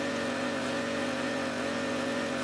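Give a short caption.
Small gasoline engine driving the recirculating highbanker's water pump, running steadily with its freshly rebuilt carburetor, along with the rush of water through the plastic cyclone.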